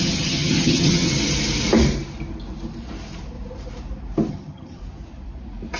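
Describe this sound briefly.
First, crinkling and knocking as a cardboard box and plastic wrap are handled.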